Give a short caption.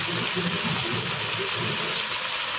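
Boiled chickpeas frying in oil with onion and whole spices in a pot, a steady sizzle as they brown.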